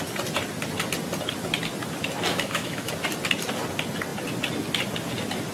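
Steady low courtroom room noise, raised to speech level, with many scattered light clicks and rustles of papers and objects being handled close to the microphones.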